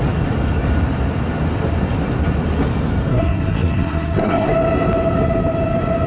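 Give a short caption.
Train running on the track, a steady rumble heard from a carriage window.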